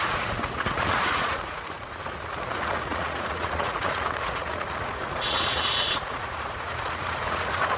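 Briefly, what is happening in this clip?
Motorcycle on the move: steady wind rush over the microphone with a low engine hum underneath. Several short, high-pitched horn beeps sound at intervals through it.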